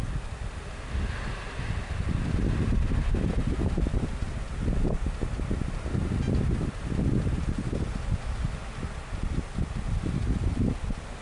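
Wind gusting against the camera microphone, an uneven low rumble that builds about half a second in and dies down near the end.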